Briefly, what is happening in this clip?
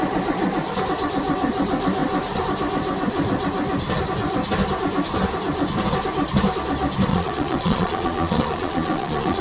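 A NASCAR stock car V8 starts: after a short quiet gap with a few sharp clicks.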